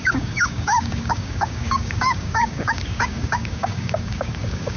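Three-week-old Labrador Retriever puppies whimpering, a faint run of short, high squeaks coming about three a second.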